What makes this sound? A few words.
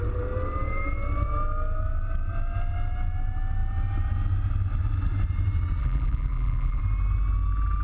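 RC helicopter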